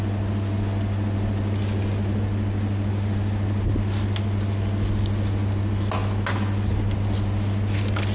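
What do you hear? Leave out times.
A steady low machine hum.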